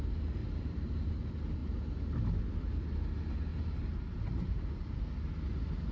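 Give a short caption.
Steady low rumble of engine and tyre noise inside the cab of a Ford Transit Connect van driving along the road.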